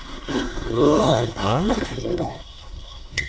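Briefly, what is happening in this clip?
Farm animals calling.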